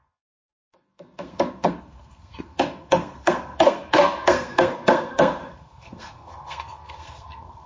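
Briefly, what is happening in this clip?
Hammer tapping wooden plugs into screw holes in the side of a wooden shelf unit: a few light taps.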